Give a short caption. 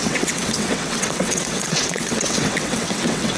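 Footsteps crunching through fresh snow, with scattered light ticks on top.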